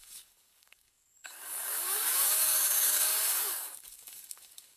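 Battery-powered chainsaw starting about one and a half seconds in with a rising whine, running steadily for about two seconds as it cuts dry garden stalks at ground level, then winding down and stopping. Faint rustles and snaps of handled stalks come before and after.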